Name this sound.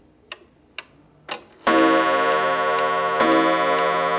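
wall clock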